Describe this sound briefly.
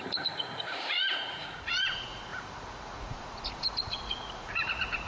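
Bald eagles calling.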